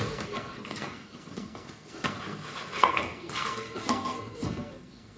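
An empty plastic water bottle knocking and crackling against a laminate floor as a dog pushes it about: irregular clattering knocks and crinkles.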